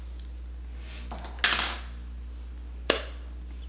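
A short clatter of small hard objects about one and a half seconds in, then a single sharp click, over a steady low hum.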